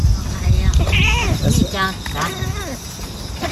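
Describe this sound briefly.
Street cat meowing repeatedly in short, wavering calls, mixed with a few sharp clicks and low handling rumble.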